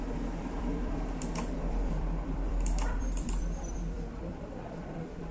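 Three short, sharp computer clicks, spread over a few seconds, with a steady low hum underneath.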